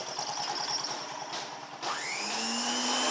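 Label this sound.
sewing machine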